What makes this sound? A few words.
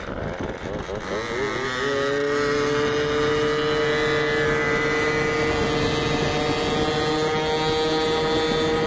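moped engine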